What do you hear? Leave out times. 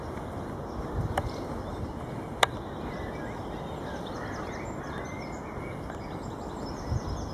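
Small songbirds singing quick high trills and chirps on and off over a steady outdoor hiss.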